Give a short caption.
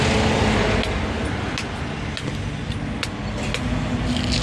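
A motor vehicle's engine running with a steady low rumble.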